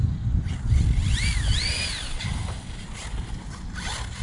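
Sensored Reedy brushless motor of an RC short course truck whining up and down in pitch twice about a second in as the throttle is worked, over a low rumble. The freshly rebuilt motor, with its new rotor, is running properly.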